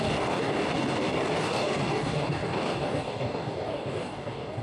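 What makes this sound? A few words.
freight train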